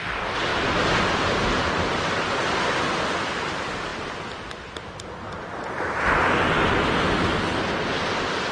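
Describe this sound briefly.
Ocean surf.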